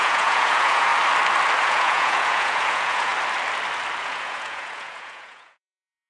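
Applause, a dense even clatter that swells, then fades out and stops about five and a half seconds in.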